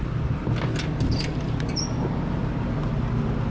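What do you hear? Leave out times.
Steady low outdoor hum.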